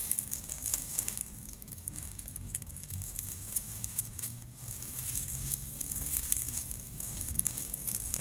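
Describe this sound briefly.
Dry grass of the nest rustling and crackling close to the microphone.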